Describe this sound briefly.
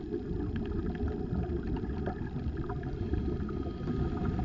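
Muffled underwater rumble and bubbling of scuba breathing through a regulator, heard through the camera's waterproof housing.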